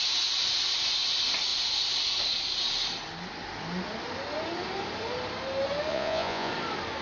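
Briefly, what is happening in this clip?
Ikarus 280 articulated bus.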